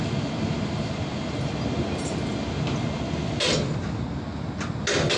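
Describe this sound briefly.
Suspended gondola platform's hoists running with a steady mechanical hum while the platform is raised, broken by sharp metallic clanks.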